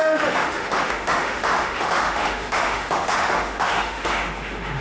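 Audience applauding, with a short rising cheer from one voice at the very start. The clapping thins out and fades toward the end.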